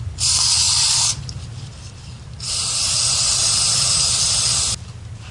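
Aerosol can of carb and choke parts cleaner hissing out through its straw onto a stainless steel oil filter, flushing it clean of metal bits, in two bursts: a short one of about a second, then a longer one of about two seconds.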